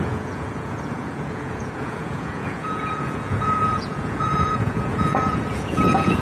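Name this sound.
reversing alarm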